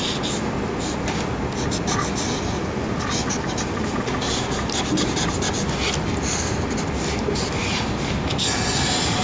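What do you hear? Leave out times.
Copic E57 Light Walnut marker nib stroking back and forth on tracing paper in many short, scratchy strokes, filling in and blending the wood-floor colour.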